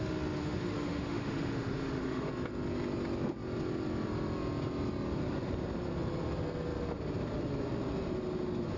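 Lamborghini Gallardo GT race car's V10 engine running hard, heard from inside the cockpit. The engine note sinks slowly, with a short break about three and a half seconds in.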